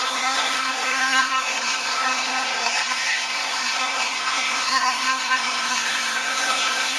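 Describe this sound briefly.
Spindle of a home-built CNC router running with a steady high whine while a small end mill cuts a profile in a wood sheet.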